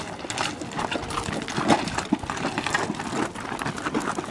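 Hooves of laden pack donkeys clopping and scraping on loose stones as the string of animals walks past, with irregular crunching steps on the gravel path.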